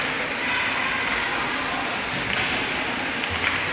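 Ice hockey skate blades scraping and gliding on the rink ice as a steady hiss, with a couple of light stick or puck clicks in the second half.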